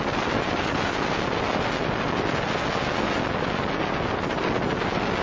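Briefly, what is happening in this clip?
Steady wind noise buffeting the microphone on a moving boat, over the rush of choppy water.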